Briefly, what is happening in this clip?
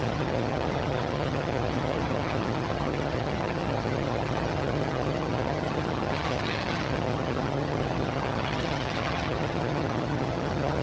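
AutoGyro MTOsport gyroplane in cruise flight: the steady drone of its piston engine and pusher propeller under a constant rush of wind.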